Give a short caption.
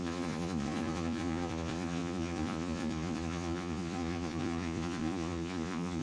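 A ZM800 15 kW shredder running steadily under load, grinding coiled perforated strip scrap with a dense, continuous rattling clatter over its steady hum.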